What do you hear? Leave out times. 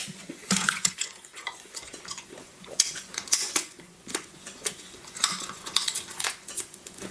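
Close-miked eating of crab legs: shells cracking and snapping in the hands, with sucking and chewing at the mouth, a steady irregular run of sharp clicks and crunches.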